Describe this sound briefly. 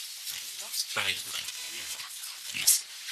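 Ghost box output from a MiniBox Plus FM radio sweep run through a Zero-Gain Stall device: continuous static hiss broken by brief, chopped fragments of voices from the scanning radio.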